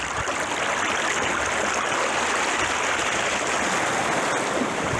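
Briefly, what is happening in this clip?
Small sea waves washing over rocks and sand at the shoreline, the wash swelling and easing.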